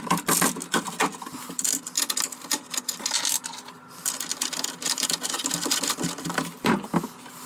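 Irregular metallic clicks and clinks of washers, nuts and a spanner on a coach bolt as a wooden broom-handle handle is fastened through a cupboard door, with light knocks of wood on wood. One sharper knock comes about six and a half seconds in.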